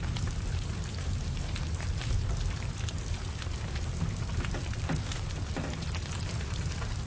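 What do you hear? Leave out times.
Heavy rain falling steadily, with many small drop ticks and crackles over a continuous low rumble from a large fire burning a car.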